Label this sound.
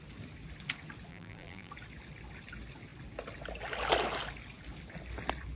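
bucket of water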